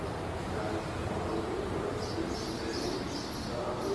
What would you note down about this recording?
sparrows have their nests under the roof above the train platforms. recorded june 16, 2008. - project: "hasenbrot - a private sound diary"